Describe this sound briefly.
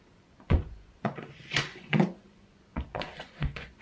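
Thick hardcover law books set down one after another on a wooden table: a series of dull thuds.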